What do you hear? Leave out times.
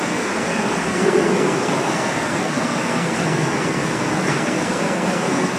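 Steady rush of a cave waterfall, about 40 feet high, pouring into a pool.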